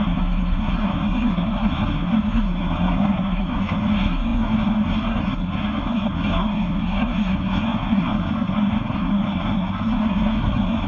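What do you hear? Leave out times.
Sandrail's engine running at a steady cruising speed, with wind and tyre noise on a sandy dirt track, heard without change throughout.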